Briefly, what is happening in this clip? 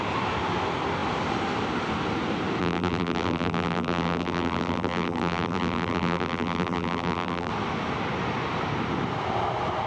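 Jet engines of a taxiing four-engine Airbus A340 airliner, a steady rumble with a faint high whine.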